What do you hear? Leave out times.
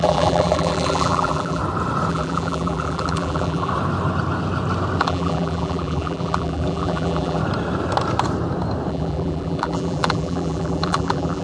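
Rain on a parked vehicle heard from inside the cab: sharp, irregular taps of single drops against a steady low rumble.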